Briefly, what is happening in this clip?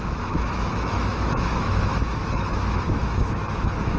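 Scania S500 truck driving at road speed: steady engine, tyre and wind noise.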